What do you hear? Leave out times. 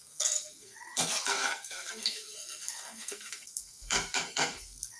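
A slotted ladle scraping and clinking against a metal kadai and a steel colander as fried bitter gourd rings are scooped out of hot oil, with a faint sizzle of the frying oil underneath. The clinks come irregularly, in small clusters.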